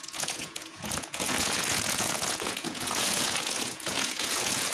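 Foil balloon envelope of an Air Swimmers toy shark crinkling and rustling as it is pulled out and handled, in uneven bursts, loudest about two seconds in.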